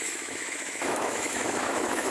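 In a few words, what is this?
concrete mixer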